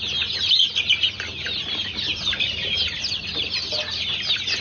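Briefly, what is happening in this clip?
A flock of young chickens peeping and cheeping nonstop while they feed, a dense, high-pitched chatter. A few brief louder sounds stand out now and then.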